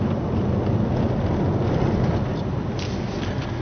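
Car driving along a narrow lane, heard from inside the cabin: a steady low rumble of engine and tyres on the road. A brief rattle of clicks comes about three seconds in.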